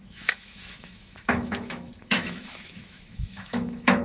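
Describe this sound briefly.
Metal raku tongs knocking against a metal reduction bin full of burning material, about five clanks, each ringing briefly.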